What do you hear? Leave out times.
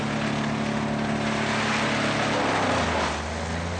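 Fendt 936 tractor driving a wood chipper as it shreds tree trunks and branches. After a steady start.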